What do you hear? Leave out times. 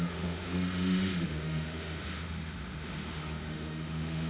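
Honda CRF150 supermoto's single-cylinder four-stroke engine revving up and down through the gears as the bike laps the circuit.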